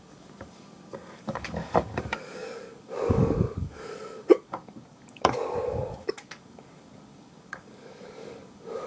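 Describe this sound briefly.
A man hiccupping and blowing out hard breaths while the heat of a Brainstrain superhot chili pepper burns his throat. Several short, sharp hiccups come between longer loud exhales.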